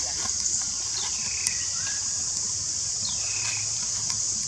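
Steady high-pitched drone of insects in the forest, with a short falling call heard twice about two seconds apart and a single sharp click just after the first call.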